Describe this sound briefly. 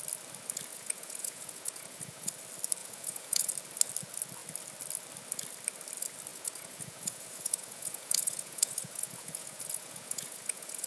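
Wood campfire crackling faintly, with a steady scatter of small irregular pops and snaps.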